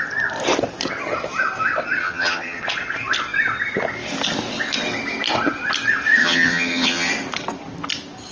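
A bird chirping in quick repeated runs, several bursts of chirps in a row, with scattered small clicks and smacks of eating by hand from a steel plate.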